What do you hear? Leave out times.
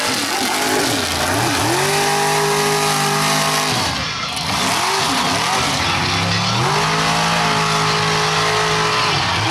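Mega truck engines revving hard again and again in a mud pit, the pitch climbing and falling in repeated surges.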